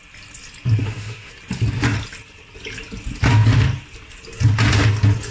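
Water running hard from a kitchen tap and splashing over mackerel steaks on a plastic cutting board, coming in uneven loud surges about four times.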